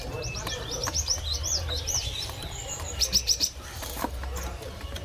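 Caged cinereous tits (gelatik batu) singing actively in quick, repeated high chirps and sweeping whistles, with a loud run of rapid notes about three seconds in, over a steady low hum.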